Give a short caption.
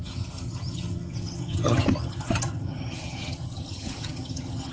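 Water scooped by hand from a steel bucket and poured from a small cup over freshly boiled noodles spread on a cloth, rinsing them: a series of small splashes and trickles.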